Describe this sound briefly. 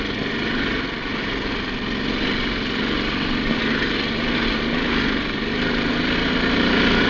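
Snow bike's 9 hp Lifan single-cylinder four-stroke engine running steadily under way.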